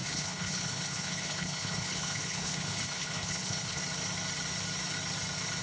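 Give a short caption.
Band saw running steadily with a low hum, its blade slowly cutting through a golf ball clamped in the saw's vise.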